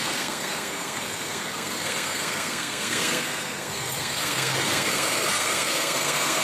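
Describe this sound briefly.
Electric shoe eyelet-setting machine running steadily.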